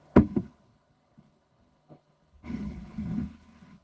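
A sharp knock with a short ring as an aluminium beer can is set down on a wooden table, then about two seconds later a second-long sliding, rubbing noise as the glass is moved on the table.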